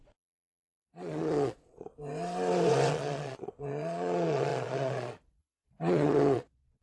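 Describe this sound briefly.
Brown bears roaring as they wrestle.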